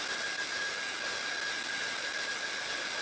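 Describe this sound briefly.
Handheld hair dryer blowing: a steady rush of air with a constant whine on top.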